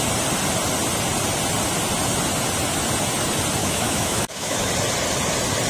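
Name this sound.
weir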